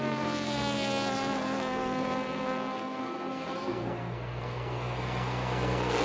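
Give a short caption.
Aston Martin DBR9 GT1 race cars' 6.0-litre V12 engines running hard at racing speed.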